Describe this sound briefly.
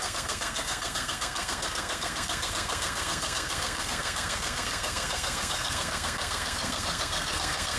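Tractor-driven toka (chaff cutter) chopping dry fodder stalks: a fast, even chopping from the cutter's flywheel blades over the tractor's engine running steadily under load.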